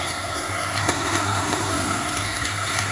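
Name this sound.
pet clippers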